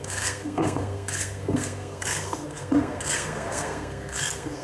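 A machete slicing a soft banana stem core into thin rounds against a wooden board, about two short crisp cuts a second, a few of them ending in a sharper knock on the board.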